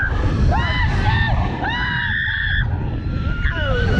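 Two riders on a reverse-bungee slingshot ride screaming and shrieking with laughter in short rising-and-falling cries, with one long high scream held just under a second about halfway through, over a steady wind rumble on the onboard microphone.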